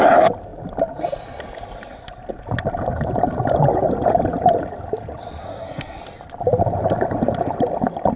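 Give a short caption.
Scuba diver breathing through a regulator underwater.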